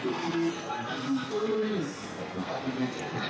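Several indistinct voices chattering and calling out in a football stadium, picked up by the broadcast's pitch-side microphones, with no single clear speaker.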